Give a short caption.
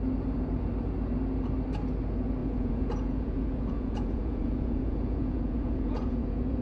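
Steady low mechanical drone of a moored ferry's machinery.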